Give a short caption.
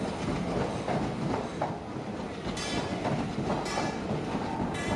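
ALCO-type WDM diesel locomotive passing at speed with a long passenger train.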